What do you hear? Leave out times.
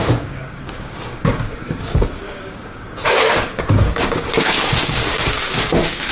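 Cardboard trading-card boxes handled on a table: scattered light taps and knocks.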